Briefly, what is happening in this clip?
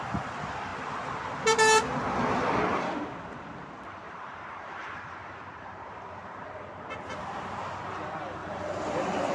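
Road traffic: cars and lorries passing one after another, each swelling and fading.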